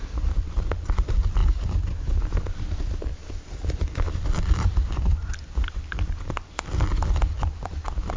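Hands scratching, tapping and rubbing on the fabric of a hooded sweatshirt, making irregular close-up clicks and rustles over a steady low rumble.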